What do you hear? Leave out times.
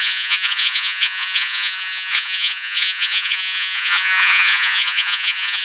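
Plastic under-seat storage box and its fittings being handled and set into a scooter's frame: irregular clicks, knocks and rattles of plastic and small hardware, over a steady background hiss.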